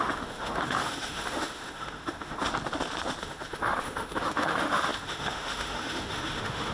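Tyres crunching and crackling over dry leaves and stones on a fast downhill forest trail, with rattling and wind noise on the microphone.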